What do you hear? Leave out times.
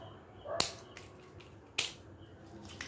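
Handling noise from a plastic reel of thin jewellery wire and a pair of scissors: scattered small clicks and taps.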